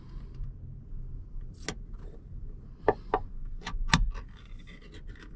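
A small metal tin of smoked salmon being opened by hand: a few sharp metallic clicks and snaps as the lid is worked loose and peeled back, the loudest about four seconds in.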